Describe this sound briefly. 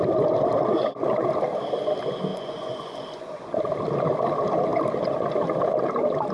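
Scuba diver breathing through a regulator, heard underwater.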